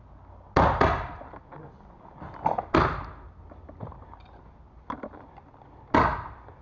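Paintball markers firing: four sharp pops, two in quick succession about a second in, one near three seconds and one a little past six, each echoing in the bare concrete room, with a few fainter knocks between them.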